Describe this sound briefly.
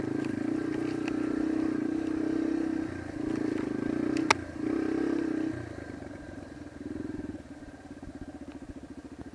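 Yamaha dirt bike engine pulling in low gear over rocky single track, the throttle opening and closing again and again.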